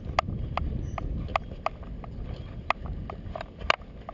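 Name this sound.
footsteps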